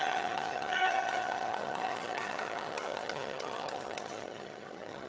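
Voices calling out in a large sports hall, over a steady held tone that lasts about two seconds and then stops, followed by a few short sharp knocks in the middle.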